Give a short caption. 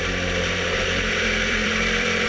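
Cagiva Elefant 750's air-cooled V-twin engine running under way, its note rising and falling with the throttle.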